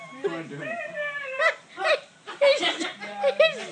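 A person voicing a dog for a hand-shadow puppet, barking in drawn-out calls, with laughter from others.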